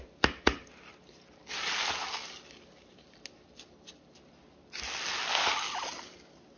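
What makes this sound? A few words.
stirring cereal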